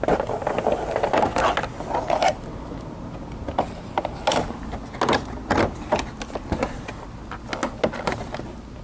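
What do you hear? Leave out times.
Utility knife scoring down through a vinyl siding outside-corner trim piece, with short scraping strokes and scattered sharp clicks and snaps of the thin plastic as the cut strip is flexed and pulled away.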